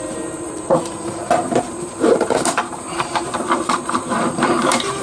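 A plastic hard-drive docking station being handled and set down on a wooden tabletop: scattered light knocks and scrapes at irregular intervals, the sharpest about half a second in.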